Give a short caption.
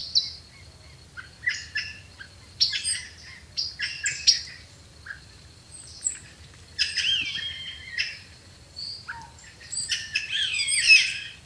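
Several wild birds calling and singing in a mixed chorus of short chirps and gliding whistles, one after another.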